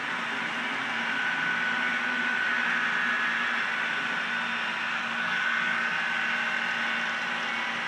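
HO-scale model train locomotives running along the track, a steady whine over a low hum that grows a little louder about a second in.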